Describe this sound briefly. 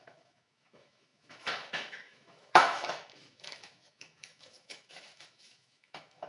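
Kitchen clatter of dishes and utensils being handled: a string of irregular knocks and clinks.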